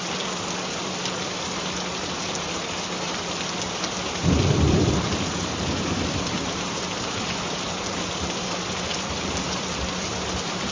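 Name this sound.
rain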